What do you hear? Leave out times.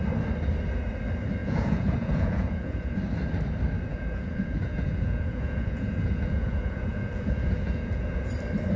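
Container wagons of a long freight train rolling past close by at speed: a steady heavy rumble of wheels on rail, with a constant high-pitched wheel squeal over it and a few brief hissing clatters.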